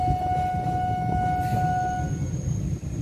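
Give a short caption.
Commuter electric train (ex-JR 205 series EMU) that has just passed close.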